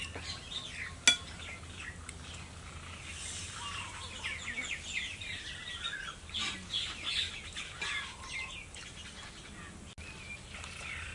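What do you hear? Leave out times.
Small birds chirping, with a low steady hum underneath.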